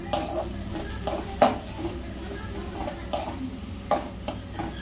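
Metal spatula scraping and knocking against a metal wok, about six irregular strokes, while sliced vegetables are stir-fried. A low sizzle of frying runs underneath.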